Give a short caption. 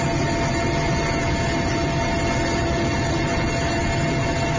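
Helicopter engine and rotor noise: a loud, steady drone with a few thin, steady whining tones above it.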